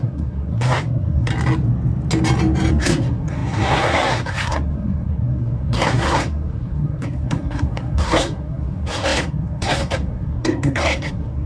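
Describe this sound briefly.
A utensil stirring and scraping scrambling eggs in a cast-iron skillet, in irregular strokes with a light sizzle, over a steady low hum.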